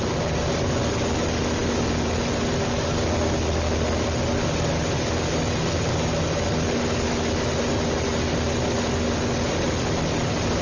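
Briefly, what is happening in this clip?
Piston engine and propeller of a Jabiru LSA-55 light aircraft running at cruise power in flight, heard inside the cockpit as a loud, steady drone with rushing air noise.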